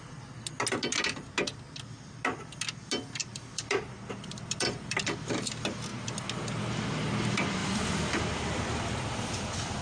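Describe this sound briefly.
Metal hand tools clinking and tapping against the engine's front as a long wrench bar is worked on the timing belt area.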